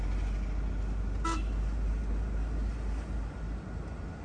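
Steady low rumble of a lorry moving on the road, with one short horn toot about one and a half seconds in. The rumble eases near the end.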